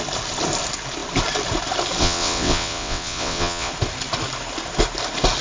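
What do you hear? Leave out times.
Swimmers kicking and stroking in river water, splashing in repeated uneven bursts.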